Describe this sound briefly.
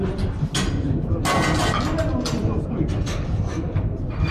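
Scattered metal clinks and knocks of barbell plates and collars being handled on a bench-press bar as the weight is changed, over a background of voices in a large hall.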